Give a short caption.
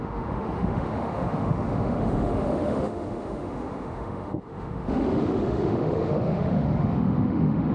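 Jet airliner passing low overhead on its landing approach.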